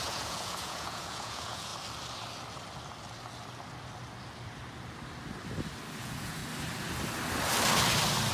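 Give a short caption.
Road traffic passing close by: four vehicles go by, each a swell of tyre hiss that builds and fades.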